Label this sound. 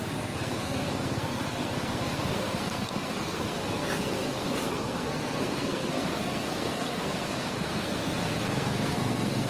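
ambient noise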